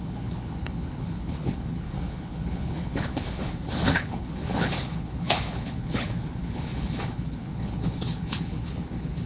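Cardboard rustling, crackling and scraping as a husky puppy tears and chews at a cardboard box, in scattered bursts that are busiest in the middle, over a steady low hum.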